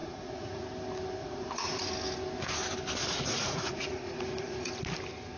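A steady machine hum under a few sharp clicks and a short crackling rustle about two and a half seconds in, from a plastic bottle being handled and knocked against the laser marker's metal worktable.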